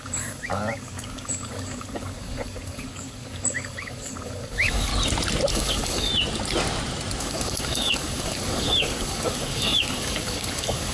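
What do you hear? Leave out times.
Farmyard poultry: chickens and geese calling, with goslings giving faint high peeps.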